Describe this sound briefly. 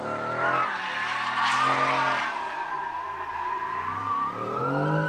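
Mercedes-AMG car drifting.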